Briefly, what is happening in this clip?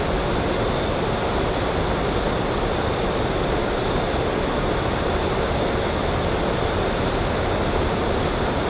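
Steady outdoor ambience: an even, unchanging hiss with a faint high steady tone above it and no distinct events.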